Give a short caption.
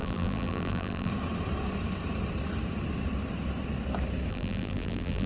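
VW Crafter campervan's engine running with a steady low hum.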